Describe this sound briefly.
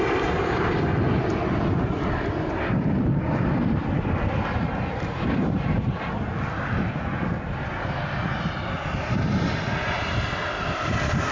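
Turbine-powered radio-controlled F-14 Tomcat model jet flying past overhead, a continuous turbine whine and rush.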